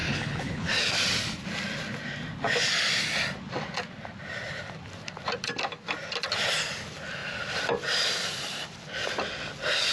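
A rubber exhaust hanger being worked off its metal hanger rod with a screwdriver: repeated rubbing and scraping strokes every second or two, with a few sharp metal clicks about five and a half seconds in.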